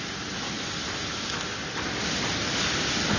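Steady machine noise of a running food weighing and packaging line, a linear weigher and rotary premade-bag packing machine, with a few faint clicks; it grows a little louder in the second half.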